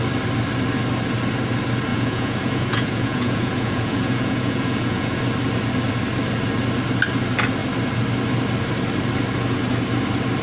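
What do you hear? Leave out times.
Steady mechanical hum throughout, with a few light clicks of a spoon and a wooden spatula against a stainless steel pot as a simmering stew is stirred.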